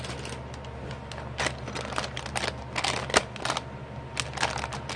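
Clear plastic packaging, cellophane wrap and a plastic bag, crinkling and crackling as it is handled, in short irregular spells of crackles with brief pauses between.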